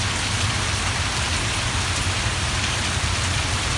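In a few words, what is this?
rain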